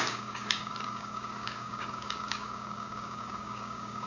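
Plastic Blu-ray case being handled and opened: a sharp click just after the start, a lighter click soon after, then a few faint ticks.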